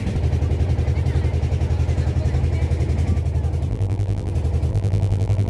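Boat engine running steadily with a fast, even low throb that grows heavier about half a second in.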